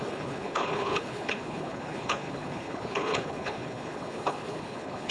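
Fujikura FSM-60S arc fusion splicer's alignment motors at work with the lid closed: a dozen or so faint, irregularly spaced ticks and brief buzzes as the machine sets the gap and aligns the two fibers ahead of the arc.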